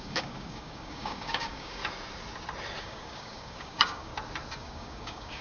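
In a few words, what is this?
screw driving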